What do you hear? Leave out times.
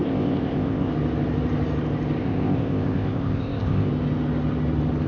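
Steady hum of a city heard from high up: distant road traffic under a constant low machine drone, like air-conditioning plant.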